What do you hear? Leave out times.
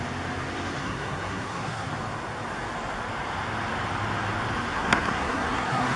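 A road vehicle passing by.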